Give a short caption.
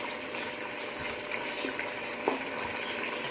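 Thick beef tripe curry bubbling at a simmer in an aluminium pot as its water cooks down, with a few light clicks.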